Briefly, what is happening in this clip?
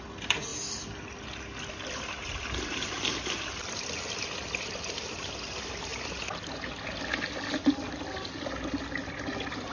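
Water splashing and trickling as a large batch of rice is washed by hand in a metal tub: the grains are swirled in the water and the cloudy rinse water is poured off.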